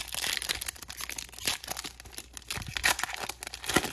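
Foil wrapper of a 2021 Panini Chronicles football card pack being torn open and crinkled by hand: a dense run of crackles with sharp snaps, the loudest about three and four seconds in.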